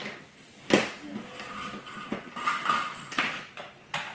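Small toy cars clacking and knocking as they are picked up and set down against plastic track and each other: a handful of sharp, separate clacks, the loudest about a second in.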